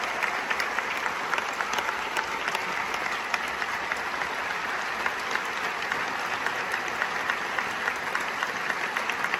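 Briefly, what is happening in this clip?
Large theatre audience applauding steadily, many hands clapping at once.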